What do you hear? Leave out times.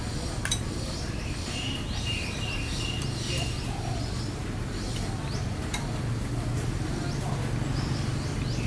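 Outdoor birdsong: small birds chirping.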